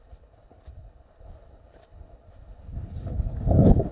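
Rubbing and scraping, faint at first and growing much louder about three seconds in, as a climber's gloved hands and gear move against a beech trunk close to the microphone.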